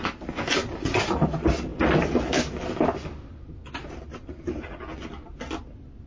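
A folded paper poster being unfolded and shaken open: papery crackling and rustling for about three seconds, then a few faint crinkles as it is held up.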